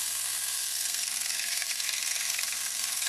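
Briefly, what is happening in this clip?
Small bench belt sander running, with a steady motor hum under a loud grinding hiss as a steel hand scraper is held against the abrasive belt to sharpen its edge.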